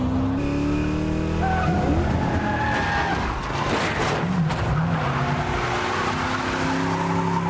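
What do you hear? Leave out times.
A Chevrolet Chevelle muscle car's V8 revs up and down through hard cornering, dipping and climbing several times.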